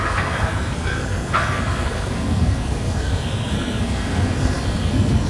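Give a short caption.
Wild turkeys gobbling.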